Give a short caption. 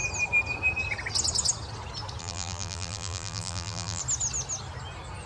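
Common nightingale singing in separate phrases with pauses between them: rapid repeated strokes, clear thin whistles and trills.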